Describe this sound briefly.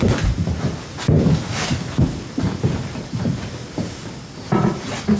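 Scattered knocks and thumps on wood as a person moves over a wooden stage box and floor.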